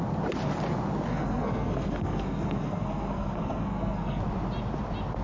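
A golf club strikes the ball once from the fairway: a single sharp crack about half a second in. A steady outdoor background follows.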